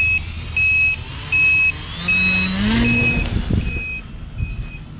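RC transmitter alarm beeping steadily, about one short pure beep every three-quarters of a second, a warning that goes with the flight battery running low. Under it the electric motor of the RC plane whines and rises in pitch as it is throttled up about two seconds in, loudest near the middle; after that the beeps are fainter.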